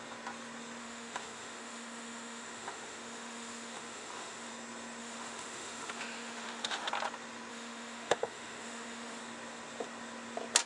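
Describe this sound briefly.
Nissan Maxima's 3.0-litre twin-cam V6 idling steadily, a constant hum.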